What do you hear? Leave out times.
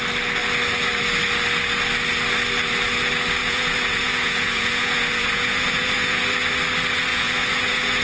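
Snowmobile engine running at a steady cruising speed under a steady hiss.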